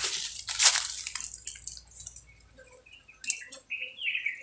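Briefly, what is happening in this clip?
Dry roots and twigs crackling and snapping in irregular bursts as they are pulled and broken by hand from a tangled root mass.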